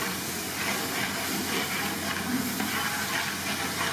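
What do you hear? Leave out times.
Diced potatoes, carrots and beans sizzling in oil in a large metal pot, with a long metal ladle stirring and scraping them against the pot: vegetables being sautéed before the rice goes in.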